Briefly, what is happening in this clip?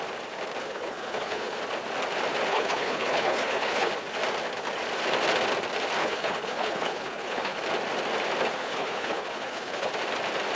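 Steady rain falling on the roof and windshield of a 1974 Plymouth Valiant, heard from inside the cabin: a dense patter of drops that gently swells and eases.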